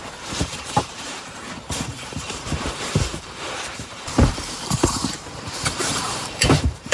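Rustling and handling noises with scattered knocks and sharp clicks as a mat and a sleeping bag are laid out on the floor of a car, with a short falling squeak near the end.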